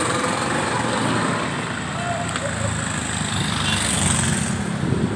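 Street traffic: a motor vehicle's engine rumble that builds in the second half, over a steady hum of street noise.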